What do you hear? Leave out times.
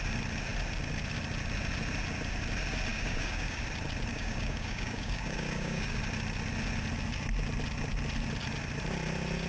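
Dirt bike's single-cylinder four-stroke engine, a 2003 Honda CRF450R, running at a steady pace along a trail.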